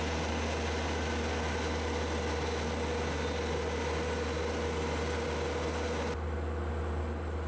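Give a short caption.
JCB Vibromax road roller's diesel engine running with a steady low drone.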